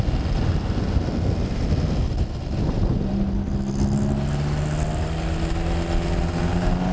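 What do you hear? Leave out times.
1999 Honda Civic's engine pulling up through the gears.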